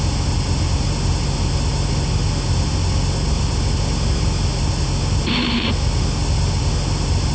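Steady static hiss from the GhostTube spirit box app sweeping between questions, with one short louder blip of sound about five and a half seconds in.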